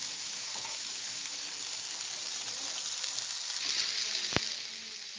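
Onion paste frying in hot oil in a pan: a steady sizzling hiss. Two sharp clicks come near the end.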